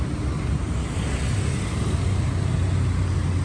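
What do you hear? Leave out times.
Steady street traffic noise of motorbikes and cars passing, with a constant low rumble.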